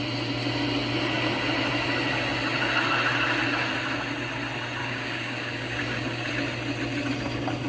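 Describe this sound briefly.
Drill press running, its freshly hand-sharpened twist bit cutting dry through a steel plate without oil: a steady motor hum under the scraping of the cut.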